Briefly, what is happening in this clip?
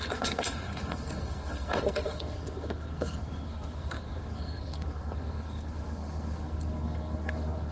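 A plastic blender jar and its lid being handled.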